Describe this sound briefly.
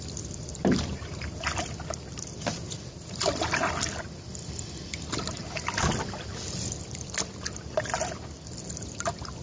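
Canoe paddle strokes in calm water.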